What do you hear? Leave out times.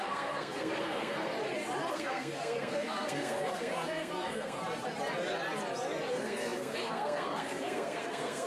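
Many students talking at once: a steady babble of overlapping conversations with no single voice standing out.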